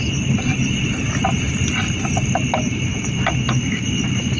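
Crickets chirring steadily over a low steady rumble, with a few light clicks scattered through the middle.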